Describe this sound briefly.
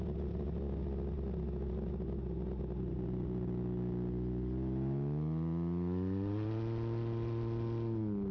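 Can-Am Ryker 900 ACE's three-cylinder engine running through an aftermarket Silber turbo exhaust with the baffle out, heard on the move. It runs steadily.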